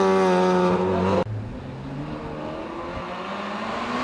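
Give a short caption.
Peugeot 106 rally car engine run hard on a tarmac stage. The engine note climbs and drops again and again as the car accelerates and lifts for bends or gear changes.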